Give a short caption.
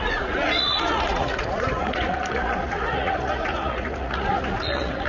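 Many overlapping, indistinct voices of youth soccer players and sideline spectators calling and shouting, some of them high children's voices, over a steady background murmur.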